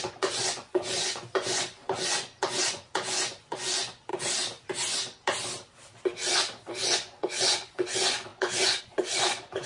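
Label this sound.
paint scraper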